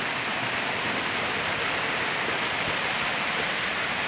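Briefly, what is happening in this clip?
Muddy floodwater rushing and pouring down a stone-walled channel in a steady, loud torrent.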